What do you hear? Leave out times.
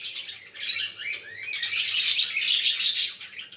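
Caged budgerigars chattering: a continuous stream of quick, high chirps and squawks.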